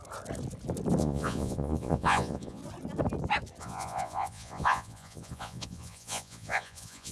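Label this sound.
dog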